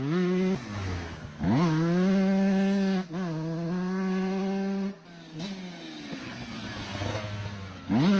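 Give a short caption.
KTM motocross bike's engine revving hard, its pitch rising and falling with repeated throttle blips and held at high revs.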